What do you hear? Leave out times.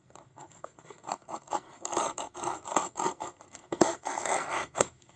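A knife blade cutting through the sealed edge of a cardboard shipping box.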